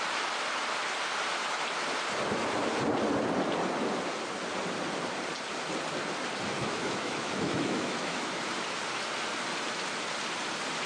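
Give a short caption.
Steady heavy rain falling during a thunderstorm.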